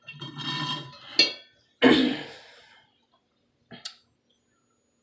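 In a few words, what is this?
straw slurping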